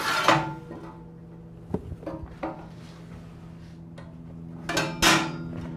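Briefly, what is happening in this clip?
Steel tools and parts clanking, knocking and scraping on a steel welding table as vise grips and a metal square are set and clamped: a dozen or so irregular knocks with gaps between them.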